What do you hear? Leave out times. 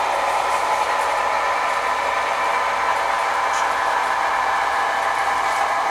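Recorded diesel engine sound of an HO scale model locomotive, played through its small onboard speaker, running steadily while the engine switches cars.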